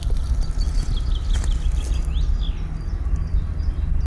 Landgoed Denk en Werk, Spankeren, Netherlands - Bockhorsterbos
Soundfield microphone stereo decode. Birds, Tractor.